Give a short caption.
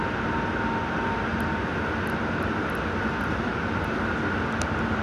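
Light-rail train running along the track, heard from inside the front car.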